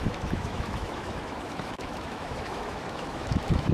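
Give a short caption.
Shallow stream running over a gravel bed: a steady rushing of water. Several short low thumps break in.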